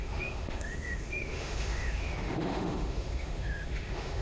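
Outdoor ambience: short bird chirps, about one or two a second, over a low steady background rumble, with a few faint clicks.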